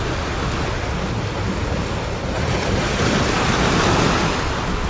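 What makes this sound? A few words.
ocean waves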